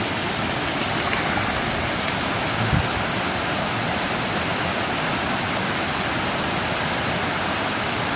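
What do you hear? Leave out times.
Shallow creek water rushing steadily over limestone ledges.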